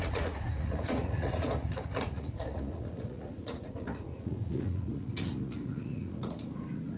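Scattered light clicks and taps of the metal parts of a doorknob lock set being handled and fitted together, over a faint low hum.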